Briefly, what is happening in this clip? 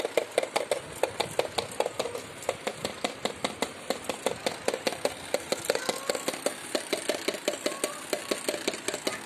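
Homemade drum machine.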